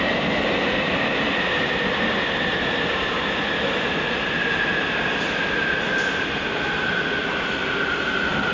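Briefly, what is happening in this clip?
Inside a metro car as the train slows: a steady rolling rumble with a whine that slides slowly down in pitch as it brakes into a station.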